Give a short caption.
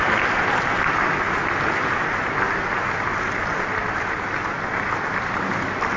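Large audience applauding.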